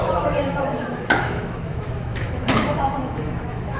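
Pickleball paddles hitting a plastic ball in a rally: two sharp pops about a second and a half apart, with a fainter tap just before the second one. Each pop echoes briefly in the indoor court.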